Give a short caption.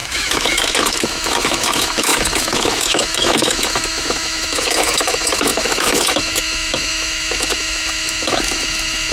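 Dalco car DVD head unit's disc mechanism loading a disc.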